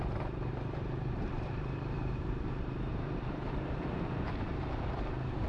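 Motorbike engine running steadily at riding speed, mixed with a steady rush of wind and road noise from the moving bike.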